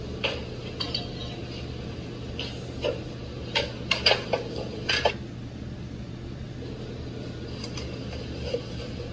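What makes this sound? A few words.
knocks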